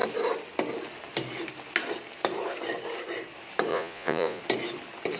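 Steel spoon stirring thick tomato purée in a non-stick wok, scraping and clinking against the pan about twice a second, with the sauce sizzling as it cooks.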